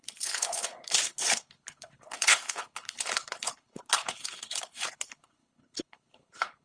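Foil trading card pack wrapper being torn open and crinkled for about five seconds, then a few short light ticks as the cards are slid apart one by one.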